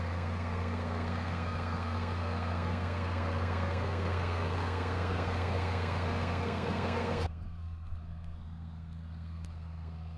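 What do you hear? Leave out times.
John Deere 4440 tractor's six-cylinder turbo diesel running steadily under load while pulling a liquid nitrogen applicator.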